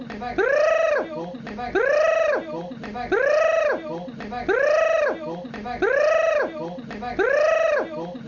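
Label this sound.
human growl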